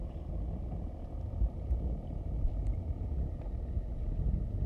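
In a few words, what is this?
underwater camera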